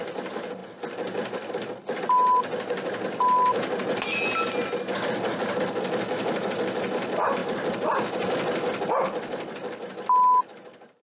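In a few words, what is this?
dog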